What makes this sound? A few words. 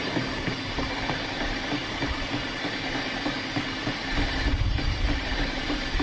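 train wheel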